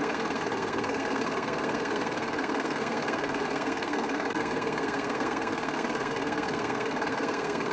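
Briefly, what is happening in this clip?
Steady mechanical whirr of a film projector running, even and unchanging throughout.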